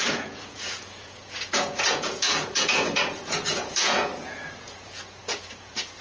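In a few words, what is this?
cordless drill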